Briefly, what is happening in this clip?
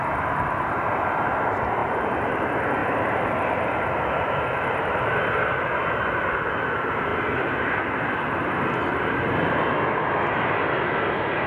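Four Pratt & Whitney TF33 turbofans of a Boeing 707-based E-3A AWACS on landing approach: a steady jet rush with a whining tone.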